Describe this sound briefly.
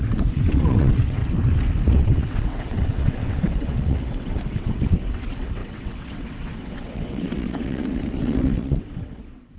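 Wind buffeting the microphone of a camera carried on a downhill mountain bike, with knobby tyres rumbling over a dusty dirt trail and the bike rattling over bumps.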